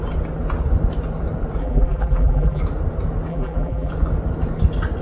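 Jindo-mix dog slowly chewing a snack: faint, irregular clicks and crunches, a little louder about five seconds in, over a low steady hum.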